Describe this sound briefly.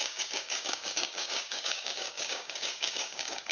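Twist pepper mill grinding peppercorns.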